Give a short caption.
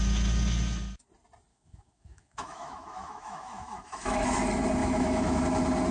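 A cold BMW engine running at a steady fast idle of about 2000 rpm in deep frost.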